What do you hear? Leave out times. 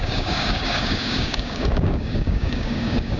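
Strong wind buffeting the camera microphone: a steady low rumble.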